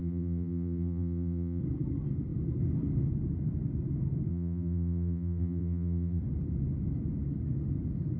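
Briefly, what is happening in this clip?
Steady low noise of a jet airliner in flight, engines and airflow heard inside the cabin from a window seat over the wing of a Boeing 737.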